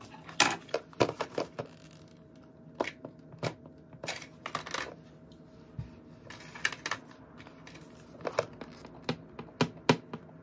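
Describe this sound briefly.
Irregular sharp clicks and taps, with quieter handling noise between them, from an iPhone and its plastic and cardboard packaging being handled on a wooden table.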